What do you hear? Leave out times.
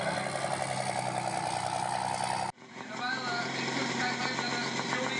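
Farm tractor's diesel engine at full power under load while pulling the weight sled.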